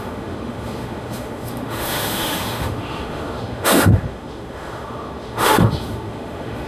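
A woman's two sharp breaths out close to the microphone, about a second and a half apart, from the effort of incline push-ups against a ledge.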